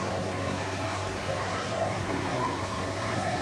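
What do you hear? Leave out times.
Sennebogen 735 E-Series timber handler driving with a load of logs: its diesel engine and travel drive running.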